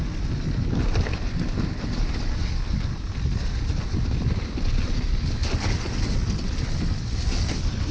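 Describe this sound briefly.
Wind rumbling over a handlebar-mounted action camera's microphone as a mountain bike rolls down a wet, muddy trail, mixed with tyre noise and a few faint knocks from the bike.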